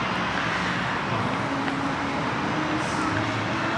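Steady city street background noise: the hum of road traffic, with a faint low tone coming and going.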